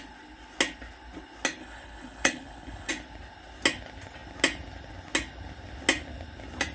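Hand pump of a lit Tilley paraffin pressure heater being worked, a sharp click at each stroke, about one every three-quarters of a second. The strokes are pressurising the fuel tank to feed more fuel to the burner.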